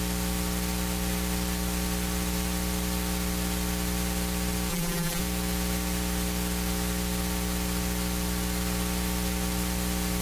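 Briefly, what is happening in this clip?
Steady electrical mains hum, a low buzz made of many even overtones, with a layer of static hiss over it, holding at one level throughout.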